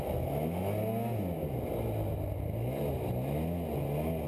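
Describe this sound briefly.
Polaris snowmobile engine revving up and dropping back again and again as the throttle is worked, the sled pushing a new trail through deep snow.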